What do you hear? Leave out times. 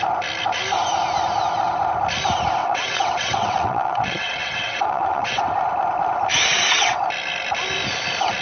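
Electric motors of a Huina 1592 RC excavator whining as the boom, arm and bucket move, starting and stopping in many short runs.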